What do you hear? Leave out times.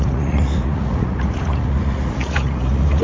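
Water lapping and small splashes around a kayak, with scattered light ticks, over a steady low rumble of wind on the microphone.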